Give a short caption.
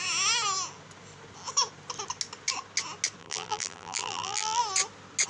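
A baby crying in repeated short, wavering wails.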